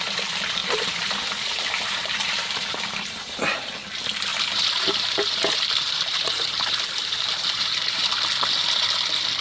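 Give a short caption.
Water running and trickling steadily, with scattered light knocks and clicks over it.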